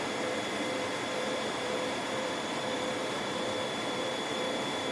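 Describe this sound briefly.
Steady jet engine and airflow noise of a B-52H bomber heard inside the cockpit.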